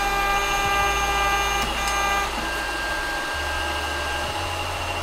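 Stepper motors of an i3-style 3D printer whining as it auto-homes its axes: a steady multi-tone whine that gives way to a single steady tone a little before halfway, stopping about a second before the end.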